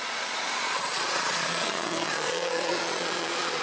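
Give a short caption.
An engine passing by.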